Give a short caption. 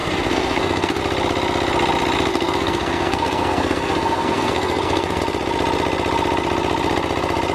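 Single-cylinder diesel engine of a two-wheel walking tractor running steadily under load as its cage wheels churn through flooded paddy mud.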